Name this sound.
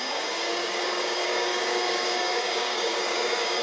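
surface grinder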